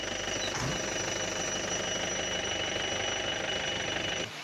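Vehicle engine running steadily with a thin high whine over it and a sharp click about a second in; the sound cuts off abruptly near the end.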